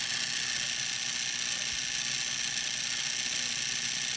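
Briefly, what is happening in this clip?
Univex PC-10 8mm film projector running, its electric motor, belts and gears whirring steadily with a high-pitched whine. The gears have just been cleaned of old thick grease.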